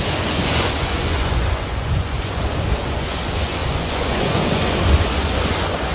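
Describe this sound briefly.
Sound of ocean waves.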